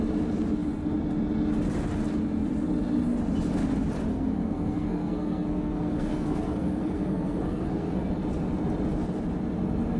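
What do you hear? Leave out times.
Inside an Alexander Dennis Enviro200 MMC single-deck bus with an Allison automatic gearbox, under way: a steady engine and driveline drone whose pitch slowly shifts.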